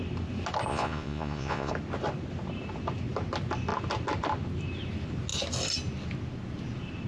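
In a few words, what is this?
handling objects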